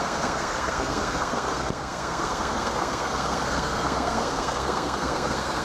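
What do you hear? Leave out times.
Steady rush of flowing river water.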